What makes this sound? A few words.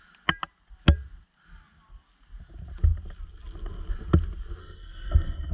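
leaves rustling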